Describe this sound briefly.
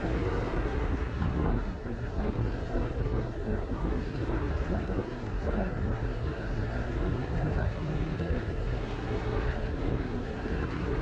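Wind rushing over a body-worn camera's microphone while riding at speed, with an electric motor's steady whine underneath.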